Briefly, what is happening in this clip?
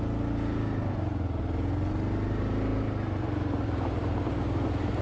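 Adventure motorcycle engine running under way.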